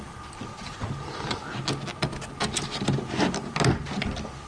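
Rubber caps being pressed and fitted into the hollow plastic base of a punching-bag stand: scattered plastic clicks and knocks over faint rubbing, the sharpest knock about four seconds in and another just before the end.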